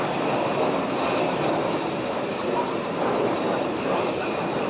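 Steam-hauled train's wheels running on curved track through pointwork, a steady rolling noise with a brief thin high wheel squeal about three seconds in.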